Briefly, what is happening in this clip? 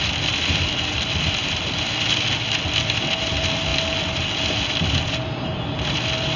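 Steady road noise inside a car driving on a rain-soaked highway: tyres hissing through standing water and rain beating on the windshield and roof over a low engine rumble.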